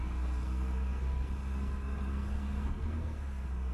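Mercury outboard motor driving a small open fishing boat at speed, with a heavy rush of water and wind under the engine note. A single thump near the end.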